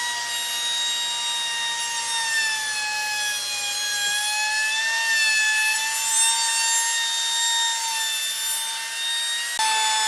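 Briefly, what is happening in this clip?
Electric plunge router running at full speed with its bit cutting along the edge of a wooden door frame: a steady high whine with the rasp of cut wood.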